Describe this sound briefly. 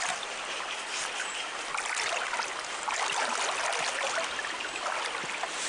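Shallow river water running and splashing around the legs of people wading, with irregular small splashes.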